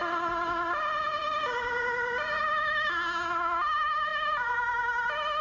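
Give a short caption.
Dutch ambulance's two-tone siren sounding on an urgent run, stepping evenly between a high and a low note.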